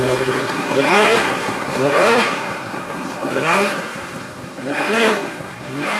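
Polaris Pro RMK 800 two-stroke snowmobile engine revving up and down in about five repeated surges, growing fainter as the sled rides away through deep powder.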